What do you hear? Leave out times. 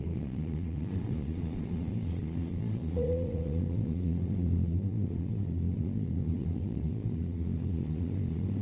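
Steady low rumble of an airliner cabin in flight, engine and airflow noise heard at a window seat.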